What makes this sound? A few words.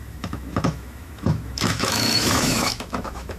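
cordless drill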